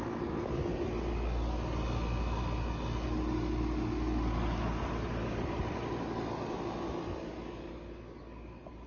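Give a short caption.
2003 Fedders central air conditioner's outdoor condenser unit running: a steady hum from the compressor and condenser fan.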